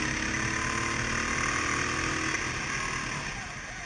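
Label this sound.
go-kart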